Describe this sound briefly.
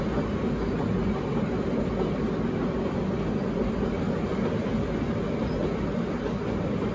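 Manx Electric Railway tramcar running along the line, heard from on board: a steady rumble of wheels on the rails, with a faint steady hum under it.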